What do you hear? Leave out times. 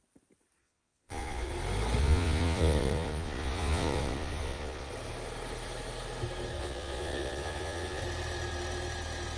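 A vehicle engine running steadily with a low drone.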